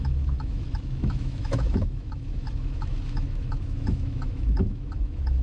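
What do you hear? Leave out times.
Car cabin noise while driving slowly on a wet road and slowing to a stop: a steady low rumble with many scattered sharp taps.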